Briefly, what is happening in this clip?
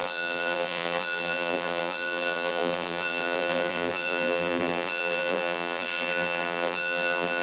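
Narrow-gauge Saxon IV K steam locomotive running under steam.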